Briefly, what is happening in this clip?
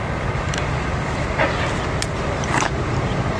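Metra diesel locomotive approaching at the head of a commuter train.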